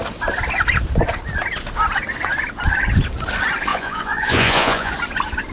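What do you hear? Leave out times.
Chickens clucking, many short calls throughout.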